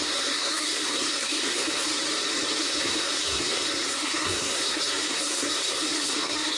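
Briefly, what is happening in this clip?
Tap water running steadily into a sink.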